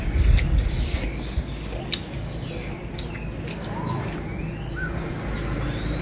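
A few sharp clicks and crinkles of a plastic water bottle being handled and opened, followed by the bottle being drunk from. Short bird chirps sound a few times in the background around the middle.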